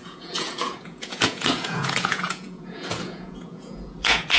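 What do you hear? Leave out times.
Bars of soap and their cardboard box being handled: scraping and rubbing of soap against cardboard and against the hands.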